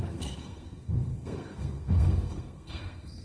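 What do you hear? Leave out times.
Squash rally: the ball is struck by rackets and hits the walls in an irregular series of sharp knocks.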